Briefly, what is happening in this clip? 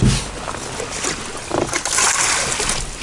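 A hooked fish splashing and thrashing at the water's surface beside a kayak in a few bursts.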